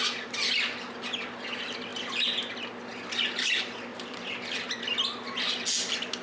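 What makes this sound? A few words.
budgie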